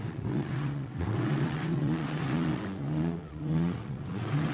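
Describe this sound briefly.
Demolition-derby pickup truck engines revving hard over and over, the pitch climbing and dropping a dozen or so times as the trucks push and ram each other.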